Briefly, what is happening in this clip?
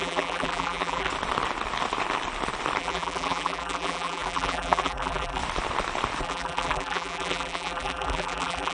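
Steady rain falling onto waterlogged ground and puddles.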